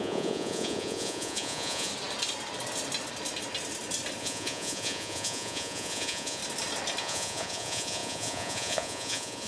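Radio-controlled model construction machines working in gravel: a steady gritty crackle and crunch of stones and running gear, with a faint steady whine from a small electric motor.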